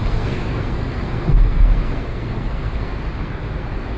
Taoying Bridge, Taoyuan County - In Luqiao below
In Luqiao below, Traffic Noise, Train traveling through, Sony PCM D50 + Soundman OKM II
Taoyuan City, Taoyuan County, Taiwan, 11 September 2013